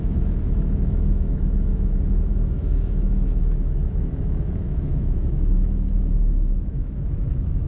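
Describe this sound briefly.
Steady low rumble of a vehicle being driven along a road: engine and tyre noise.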